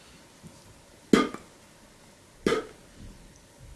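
Two short, clipped vocal sounds from a man, about a second and a half apart: a reader sounding out the first letter of a name a bit at a time.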